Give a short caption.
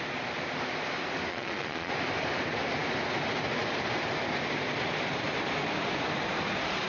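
Ocean waves breaking over rocks below.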